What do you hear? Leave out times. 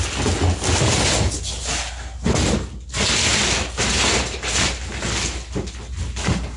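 Clutter being handled and shifted: knocks and thumps of plastic bins and boxes.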